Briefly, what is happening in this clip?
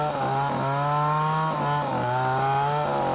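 Two-stroke chainsaw running at full throttle while cutting into the base of a tree trunk. Its engine note rises and dips again and again as the chain bites into the wood and frees up.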